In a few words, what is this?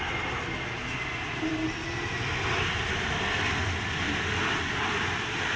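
jet airliner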